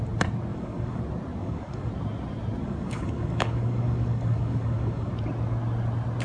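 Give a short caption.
Baseball smacking into leather gloves in a game of catch.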